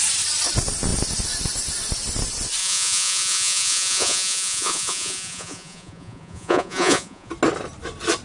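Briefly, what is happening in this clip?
Angle grinder with an abrasive disc sanding the spokes of an aluminium alloy car wheel.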